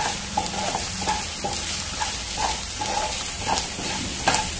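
Chopped onions and green chillies sizzling in oil in a nonstick kadai, with a wooden spatula stirring and scraping the pan in short repeated strokes; a couple of sharper knocks about four and a half seconds in.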